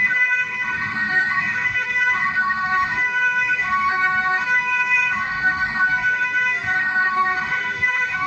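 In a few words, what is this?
ambulance siren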